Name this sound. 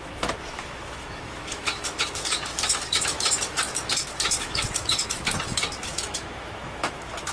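engine hoist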